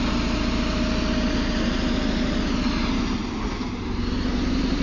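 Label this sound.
bulldozer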